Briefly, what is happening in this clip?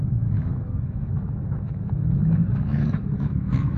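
Demolition derby car engines running and revving, their pitch rising and falling several times over a continuous low rumble.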